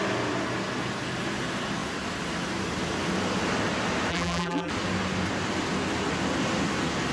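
Steady street traffic noise, with a vehicle engine running.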